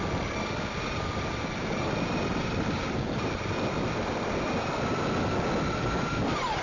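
A vehicle's motor runs with a steady whine over a loud rushing noise. Its pitch dips sharply near the end and starts to climb again as the speed changes.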